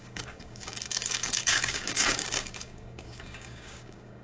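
Foil wrapper of a Panini Prizm basketball card pack crinkling and crackling as it is torn open and the cards slid out, a dense run of crackles from about a second in, loudest around two seconds, then fading.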